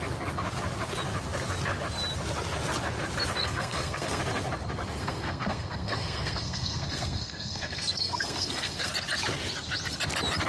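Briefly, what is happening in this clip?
Medium poodles panting rapidly and steadily.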